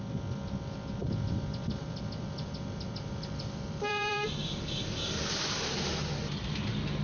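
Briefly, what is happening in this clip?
Steady engine and road hum inside a Toyota microbus's cabin on the move.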